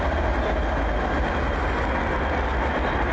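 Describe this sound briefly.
Busan Metro Line 2 subway train running, a steady rumble of wheels on the rails.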